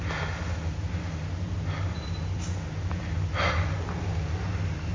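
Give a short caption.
A man breathing hard close to a phone's microphone after a fright.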